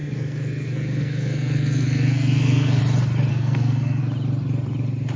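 A motor vehicle's engine passing along the road: a steady low hum that grows louder toward the middle, with a brief hiss at its loudest, then eases slightly.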